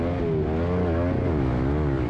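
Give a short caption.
Dirt bike engine racing under hard throttle, heard from on board the bike.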